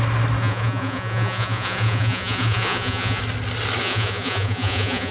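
A plastic parts bag crinkling and rustling as hands rummage through it, with a light click about four and a half seconds in, over a steady low hum.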